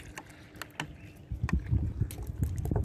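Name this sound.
pouring water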